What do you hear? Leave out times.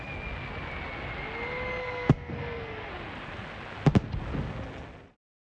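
Fireworks display.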